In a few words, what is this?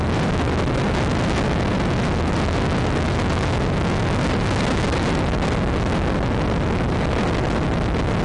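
motorcycle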